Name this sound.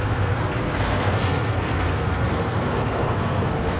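diesel locomotive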